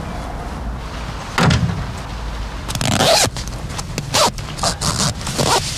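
A zip pulled in quick strokes: a sudden loud one about one and a half seconds in, a longer one a little later, then several short rapid ones.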